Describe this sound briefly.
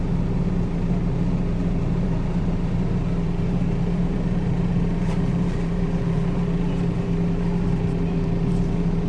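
Volvo Olympian double-decker bus's diesel engine idling with a steady, even hum, heard from inside the lower deck near the driver's cab. A few faint ticks sound over it.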